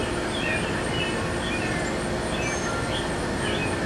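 Small birds chirping in short, scattered calls over steady background noise, with a faint, high, rhythmic pulsing throughout.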